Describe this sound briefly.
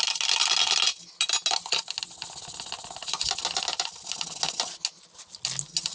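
Damp kitchen sponge scrubbing across a tarnished silver plate in citric acid solution: a steady wet rasping with a few short pauses, as the oxidation is rubbed off.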